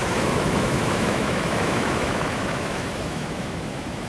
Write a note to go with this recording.
Sound of the waves, Circular stone coast, Zoom H2n MS +XY